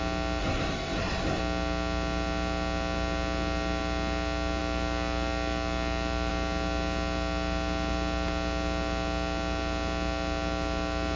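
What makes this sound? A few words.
mains hum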